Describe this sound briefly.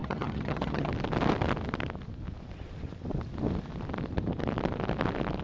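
Wind rushing over the microphone and skis hissing and scraping across packed snow during a downhill run, swelling and easing in several surges.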